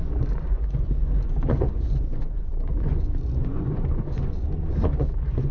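Small 4x4's engine running steadily as it drives slowly over a rutted grass-and-dirt track, heard from inside the cabin, with a low rumble and scattered knocks and rattles from the body and suspension over the bumps.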